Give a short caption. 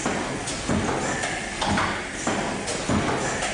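SP-U10 suppository forming, filling and sealing machine running.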